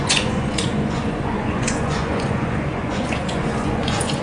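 Close-miked eating by hand: wet squishing as fingers mix rice and curry on a steel plate and the food is chewed, with about six short, sharp smacks scattered through.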